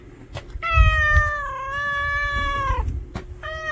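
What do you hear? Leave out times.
A hungry stray calico cat meows over and over, about nine calls, some short and some long and drawn out, begging for food.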